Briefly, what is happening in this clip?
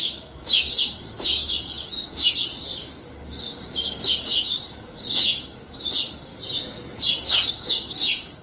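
Sparrows chirping: a flock's many short, high chirps in quick runs, with brief lulls.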